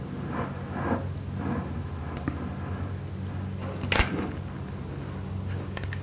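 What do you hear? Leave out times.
Metal clinks and a few sharp clicks from a Bayliss MK7 greenhouse vent opener being handled while its rod is pressed back into the piston, over a steady low hum.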